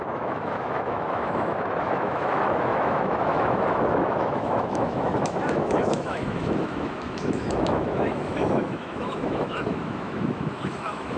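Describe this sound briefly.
Wind buffeting the microphone over station ambience, with a diesel-hauled train approaching in the distance.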